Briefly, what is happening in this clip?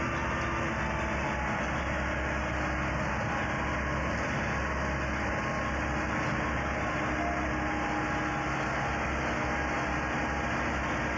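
Two farm tractors' diesel engines running hard together under heavy load as they drag a large sugarcane load through a soft field. The noise is loud, steady and continuous.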